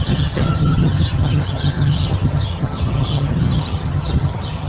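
Small birds chirping in a rapid, continuous run of short high notes, with irregular low thumps and rumble underneath.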